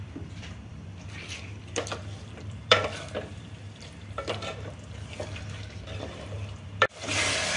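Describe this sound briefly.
Wooden spatula stirring and scraping a thick, creamy chicken curry in a metal pot, with small knocks against the pot, while the gravy sizzles over the flame.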